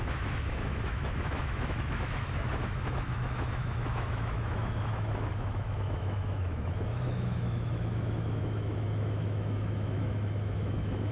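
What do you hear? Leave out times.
Honda ST1300 Pan European's V4 engine running steadily at road speed, heard with wind and tyre noise on the bike-mounted camera.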